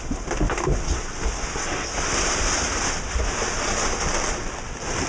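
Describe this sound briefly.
Footsteps of a person walking away.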